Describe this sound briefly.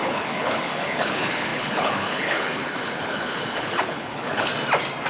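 Handheld power tool, such as a nutrunner or power screwdriver, whining at high pitch.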